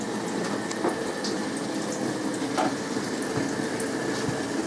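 Kitchen tap running a thin steady stream of water into the sink. Two knocks cut through it, a faint one about a second in and a louder one near the middle.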